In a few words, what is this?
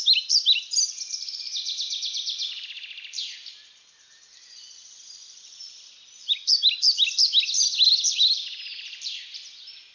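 bird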